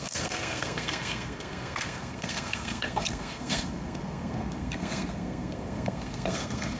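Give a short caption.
Scissors snipping the packaging fastenings that hold a doll in its cardboard box: faint, scattered small clicks and snips.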